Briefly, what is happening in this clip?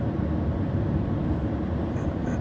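Steady in-cabin noise of a Mercedes-Benz Sprinter van cruising at highway speed, mostly a low rumble of engine, tyres and wind.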